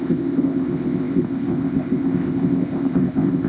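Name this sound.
SUV engine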